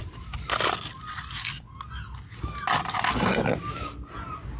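A few short scrapes and knocks of a claw hammer and a broken plastic toy walkie-talkie being handled over concrete paving, the loudest around half a second in and again around two and a half to three and a half seconds in, with faint high chirps in the background.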